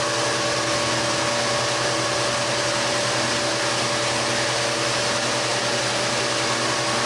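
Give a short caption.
A steady mechanical whir with a constant hum, unchanging throughout.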